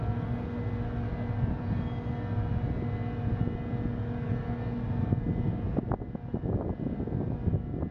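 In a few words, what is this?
bridge machinery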